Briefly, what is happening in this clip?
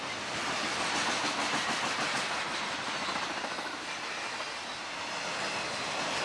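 CSX intermodal freight train of highway trailers on flatcars passing close at speed: a loud, steady rush and clatter of steel wheels on the rails, rising and falling as the cars go by.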